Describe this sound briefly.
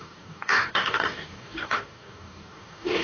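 Chopped vegetables being tipped from bowls into a pressure cooker pot: the bowls and a spoon clink and scrape against the pot's rim as the pieces drop in, in about five short bursts.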